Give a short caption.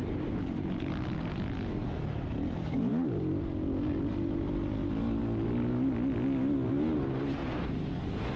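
Racing vehicle's engine running hard at high revs, its pitch wavering up and down.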